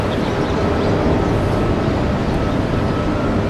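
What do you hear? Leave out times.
Steady open-air background noise: a low, even rumble with a faint hum running through it.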